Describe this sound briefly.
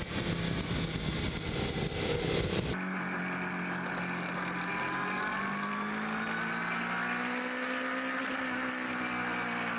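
Sport motorcycle engine under way on a race track, heard from an on-board camera with heavy wind noise on the microphone; the engine note rises and falls gently with the throttle.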